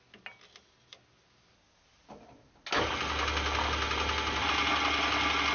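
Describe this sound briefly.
Myford ML7 metal lathe: a few faint clicks.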